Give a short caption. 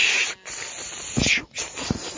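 A flock of lambs.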